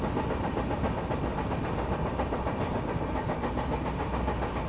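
Mandovi Express passenger train running steadily, a constant rumble of wheels on rails heard from inside the coach.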